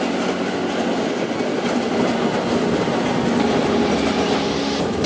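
Vintage electric S-Bahn multiple unit passing close by, its wheels running steadily over the rails.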